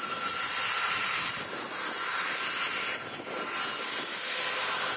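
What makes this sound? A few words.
jet engine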